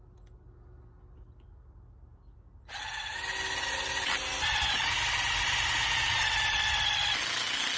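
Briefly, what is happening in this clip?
Cordless drill driving self-tapping screws into galvanized steel hoop tubing.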